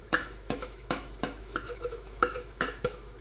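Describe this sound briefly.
A metal spoon tapping and scraping against a blender jar and the rim of a pressure-cooker pot as thick spinach purée is scraped into it.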